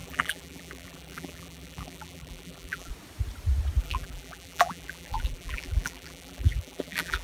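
Lake water lapping and gurgling against shoreline rocks, with scattered small drips and clicks. A few low bumps come from about three seconds in.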